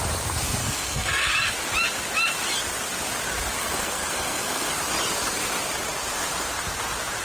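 Bird calls: a short wavering call about a second in, then two brief chirps, over a steady outdoor background hiss.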